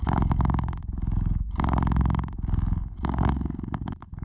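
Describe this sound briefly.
Domestic cat purring steadily.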